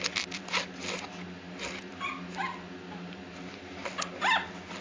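Chihuahua puppy whimpering with a few short yelps, the loudest about four and a half seconds in, with quick clicks of its claws on a tiled floor in the first second.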